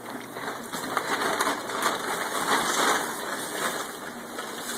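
Light, irregular rustling and scratching of the nylon fabric of a children's pop-up play tent and crawl tunnel, a little louder between about one and three seconds in.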